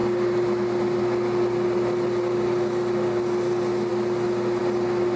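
Combination belt and disc sander running with the dust-extraction system, a loud steady hum of constant pitch; the disc is running free with no workpiece against it.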